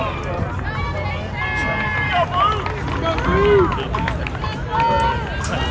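Several voices shouting and calling out from the sideline, unintelligible, over a steady low rumble.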